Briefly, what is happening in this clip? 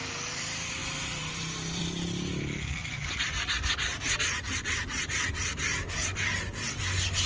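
A round-pad electric sander runs on a curly padauk axe handle.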